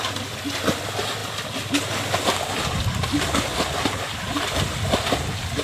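Water splashing and sloshing in irregular bursts as pots and buckets scoop water out of a shallow flooded paddy field and fling it aside.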